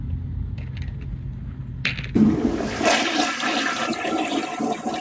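A low rumble, then a sharp click about two seconds in, followed by a toilet flushing: a rush of water lasting about three seconds.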